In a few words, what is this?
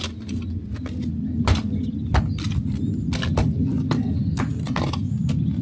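clicks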